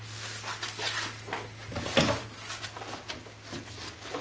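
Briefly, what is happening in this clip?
Foam packing blocks and a laptop's fabric sleeve rubbing and rustling against a cardboard box as they are lifted out.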